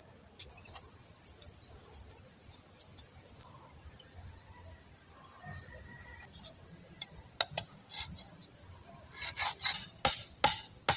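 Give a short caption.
Large knife blade chopping and notching a green bamboo tube.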